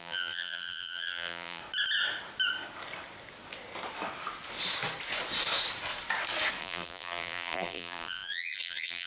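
A puppy chewing a squeaky dog toy: a few short runs of high squeaks in the first three seconds, softer rustling and chewing in the middle, then a quick run of squeaks near the end.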